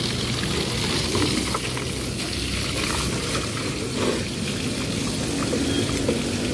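Water from a garden hose spraying against a car's side and wheel and splashing onto paving stones: a steady hiss.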